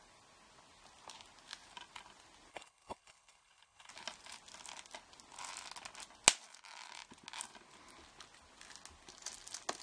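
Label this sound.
plastic wrap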